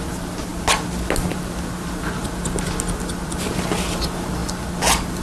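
Hair-cutting scissors snipping wet hair: two pairs of short sharp snips, each pair about half a second apart, one about half a second in and one near the end, over a faint steady hum.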